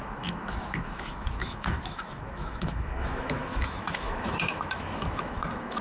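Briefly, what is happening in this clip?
Scattered plastic clicks and knocks as a hand pries a snap-on yellow cover off a Baja Designs Squadron Pro LED light.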